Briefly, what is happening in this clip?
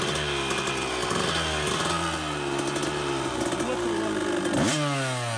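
1989 Kawasaki KX125 two-stroke single running through a full FMF exhaust, blipped repeatedly off idle: small blips early.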